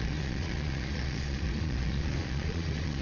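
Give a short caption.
A freight train of loaded ethanol tank cars rolling past, with a steady rumble of steel wheels on rail.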